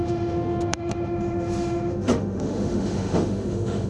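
SNCF Z 20500-series double-deck electric train running slowly over pointwork: a steady whine of several pitches from its electrical equipment, whose higher tones cut out about halfway through, with sharp clacks of the wheels over rail joints and points a few times.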